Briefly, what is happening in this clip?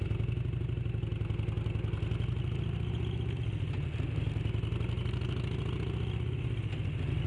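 The 1340 cc Evolution V-twin of a 1991 Harley-Davidson Electra Glide sidecar rig running on the road through a fish-tail silencer.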